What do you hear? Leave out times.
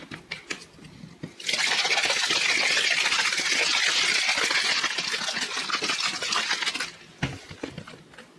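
Clicks and knocks of a clear plastic shaker bottle being handled and closed.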